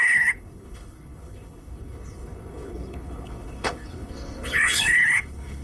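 Black-naped oriole giving two loud, harsh calls, one at the start and one about five seconds later, with a single sharp click between them.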